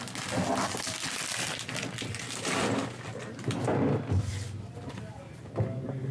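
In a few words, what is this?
wrapper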